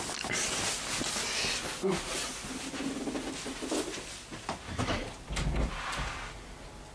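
Scattered knocks, bumps and rustles of a person getting up and moving off, the sharpest about two seconds in and a low thump about five seconds in.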